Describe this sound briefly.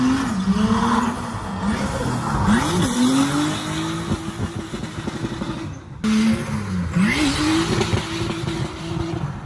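Car engine revving up and down again and again as the car slides sideways on an icy road, with loud hissing bursts of spinning tyres.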